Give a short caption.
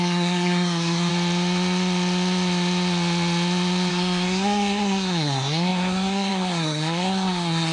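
Gas chainsaw cutting through a large oak trunk at full throttle. Its pitch dips and recovers several times as the chain bogs in the cut.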